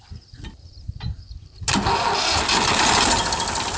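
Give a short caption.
Old Massey Ferguson tractor engine being started.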